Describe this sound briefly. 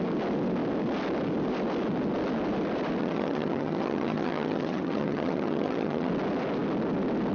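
Wind rushing steadily over the camera microphone on a Suzuki Gixxer SF 155 motorcycle riding at speed, with the bike's running noise mixed in underneath.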